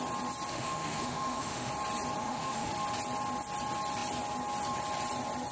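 LC-416T full servo rotary tube screen printing machine running steadily: a constant whine of two steady tones over machine noise, with a faint repeating pulse about twice a second.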